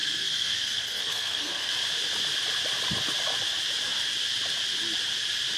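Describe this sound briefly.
Steady, high-pitched drone of an insect chorus, unbroken and unchanging.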